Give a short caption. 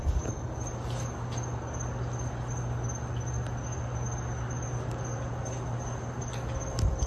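Hunter Key Biscayne ceiling fans running on medium speed, a steady low hum, under a steady high pulsing chirp of crickets.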